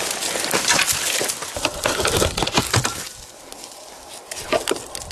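Footsteps crunching through dry brush, with twigs and dead branches crackling and snapping underfoot. The crackling stops a little past halfway, leaving quieter ground noise with one more crack near the end.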